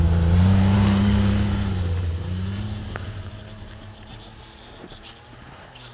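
BRP Ski-Doo Grand Touring 1200 snowmobile with its four-stroke three-cylinder engine revving as it pulls away, the pitch rising over the first second and holding. It then fades steadily as the machine drives off into the distance.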